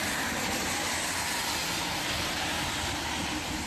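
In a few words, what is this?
wet road traffic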